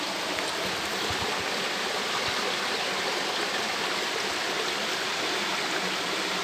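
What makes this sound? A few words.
stream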